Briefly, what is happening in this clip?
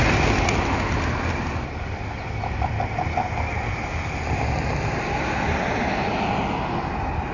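A flock of feral pigeons cooing as they feed, over a steady low rumble of road traffic.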